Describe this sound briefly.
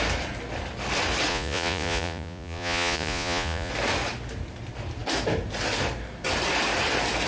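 Clear plastic bag crinkling and rustling in repeated bursts as a tripod is worked out of it.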